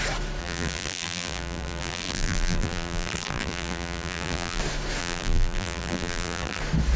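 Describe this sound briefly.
Fabric rustling as a sleeping bag is spread out and clothes are handled and folded, with scattered soft knocks and bumps, over a steady low hum.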